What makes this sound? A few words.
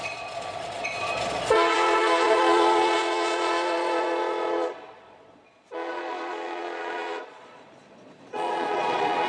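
freight train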